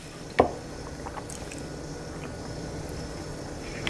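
A sip of a warm malted milk drink from a ceramic mug: one short slurp about half a second in, then low room noise, with a light knock near the end as a mug is set down on the counter.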